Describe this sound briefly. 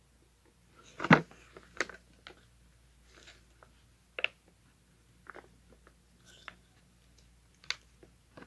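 Plastic phone holder being handled: scattered clicks and knocks of its parts being worked.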